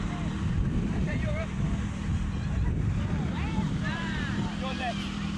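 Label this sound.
voices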